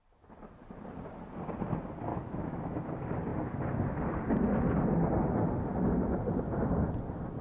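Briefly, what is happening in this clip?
Rolling thunder.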